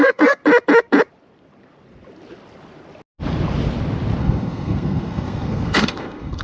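A rapid run of duck quacks, about six a second, stops about a second in. After a brief lull, wind buffets the microphone over lapping water. Two sharp shotgun shots go off about a second apart past the middle.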